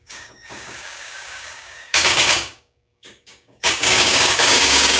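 Cordless Milwaukee impact driver hammering, in two bursts: a short one about two seconds in and a longer one of about a second and a half near the end.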